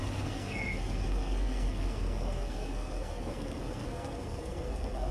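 Steady rain falling on a wet cobblestone street, with a low rumble underneath.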